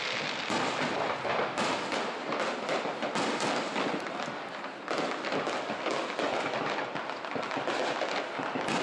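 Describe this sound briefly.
Aerial fireworks exploding in a continuous, dense barrage: a rapid run of bangs and crackles with no pause.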